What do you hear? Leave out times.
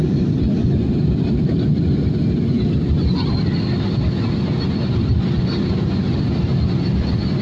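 Steady cabin noise of a jet airliner in flight, heard inside the passenger cabin: engine and airflow noise, mostly a low rumble with a faint hiss above it.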